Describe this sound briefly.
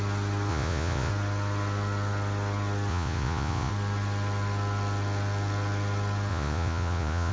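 Airboat engine and air propeller running steadily at speed: a loud, even, low-pitched hum that holds the same pitch throughout.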